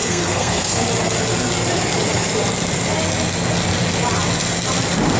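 Glassworking bench torch burning with a steady hiss while borosilicate glass is heated in the flame, with a low steady hum underneath.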